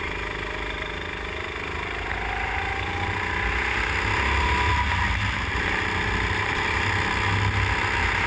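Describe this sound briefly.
Go-kart engine heard from an onboard camera.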